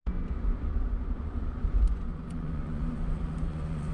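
Smart Roadster's three-cylinder engine running steadily while the car cruises, heard from inside the car: a steady hum over an uneven low rumble. A couple of faint ticks come about halfway.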